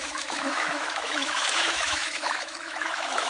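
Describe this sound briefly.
Shallow muddy water in a drained rice field sloshing and trickling as hands and booted feet work through the mud, coming and going in uneven bursts. A steady faint hum lies underneath.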